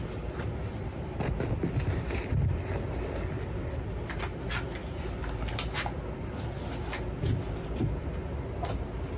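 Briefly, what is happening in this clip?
Scattered light clicks and knocks of a suppressed Windham Weaponry rifle being handled.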